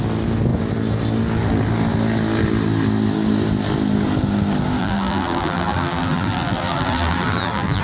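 A motor vehicle engine running with a steady low hum for about five seconds, then giving way to a rushing noise of traffic and wind. A few short high squeaks come near the end.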